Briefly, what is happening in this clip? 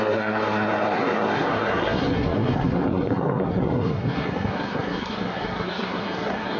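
Eurocopter EC135 air ambulance helicopter flying overhead as it comes in to land: a steady rotor and turbine drone whose pitch slides up and down as it passes.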